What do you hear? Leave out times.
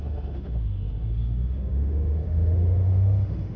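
Car heard from inside the cabin: a deep engine and road rumble, the engine pitch rising as it accelerates.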